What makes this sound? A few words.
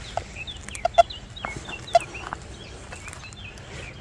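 chicken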